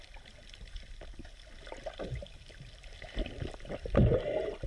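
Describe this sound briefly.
Muffled water sloshing and gurgling around a camera held just below the surface, with irregular knocks and splashes.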